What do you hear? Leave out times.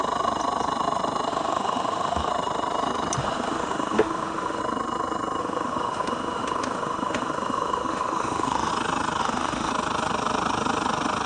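Vintage Primus 71 petrol pressure stove's burner running at full flame with a steady rushing noise inside its aluminium windshield.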